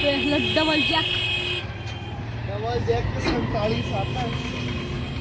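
Vehicle engines running with a low, steady rumble, and voices talking in the background. A steady high tone breaks off about one and a half seconds in and comes back about a second later.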